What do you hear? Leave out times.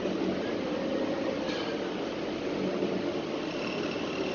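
Inside a city transit bus under way.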